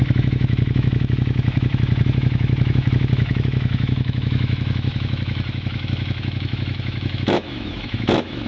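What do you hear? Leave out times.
Ducati Multistrada 1200's L-twin engine idling steadily through a full Termignoni exhaust system.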